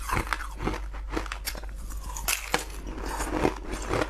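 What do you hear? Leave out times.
Close-miked eating sounds.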